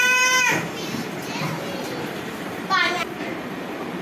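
A young child's high-pitched wordless call, held for under a second and falling slightly in pitch, followed by a shorter falling call about three seconds in.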